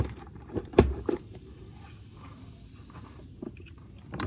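Scattered clicks and knocks of a metal hose clamp and tools being handled while the clamp is refitted over the rubber intake boot on the carburetor. The loudest knock comes about half a second in, and another cluster of handling noises comes near the end.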